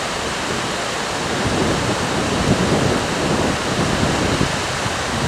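Wind on the microphone: a steady hiss with low, uneven buffeting gusts from about a second in.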